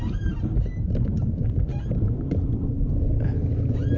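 Low steady rumble of a boat's running motor, with a steady hum coming in about halfway. Short, high squeaky chirps are scattered through it.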